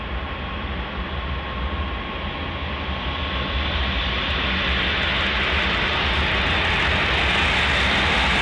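Jet engines of a B-52H Stratofortress bomber (eight turbofans) running at high power as it rolls along the runway: a steady rushing jet noise over a low rumble, growing gradually louder.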